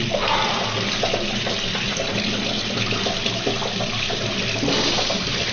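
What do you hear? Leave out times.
Water from a bathroom tap running steadily into a sink.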